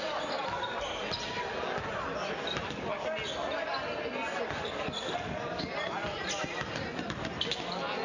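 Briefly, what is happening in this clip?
Basketball game in a gymnasium: the ball bouncing on the hardwood court under steady talk and shouts from spectators and players, all echoing in the hall.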